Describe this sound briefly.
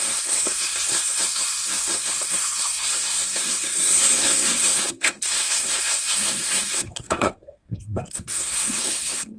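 Compressed-air paint spray gun hissing as it lays down the final coat of colour, starting and stopping in several short bursts with brief breaks between long steady passes.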